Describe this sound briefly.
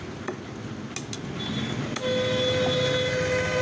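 Heavy cleaver chopping bone-in country chicken on a wooden block.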